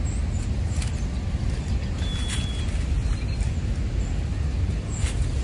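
Steady low background rumble with a few faint clicks, and one brief thin high whistle about two and a half seconds in.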